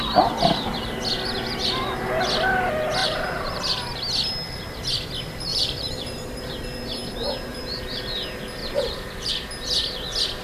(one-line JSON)
{"title": "Santorini near Oia, 7 a.m., time to wake up", "latitude": "36.48", "longitude": "25.38", "altitude": "22", "timezone": "Europe/Berlin"}